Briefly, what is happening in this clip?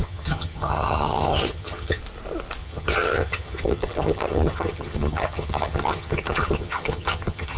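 Close-miked chewing and biting of raw salmon sashimi, a run of small mouth clicks with a few louder bites.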